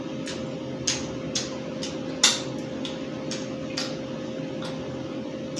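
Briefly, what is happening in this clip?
Eating sounds of roast chicken eaten by hand.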